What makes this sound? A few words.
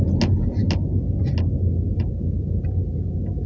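car engine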